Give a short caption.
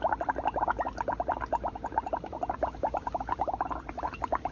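Breath blown through a plastic straw into water in a small glass beaker, bubbling rapidly and continuously.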